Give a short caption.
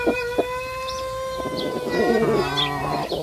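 Tringjyrshe (Kosovo tricolour) chickens clucking and pecking, with many short taps throughout.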